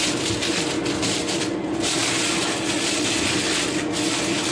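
Aluminium foil crinkling and rustling as it is folded and pressed tight around a block of kebab meat, in a steady run of small crackles, with a steady low hum underneath.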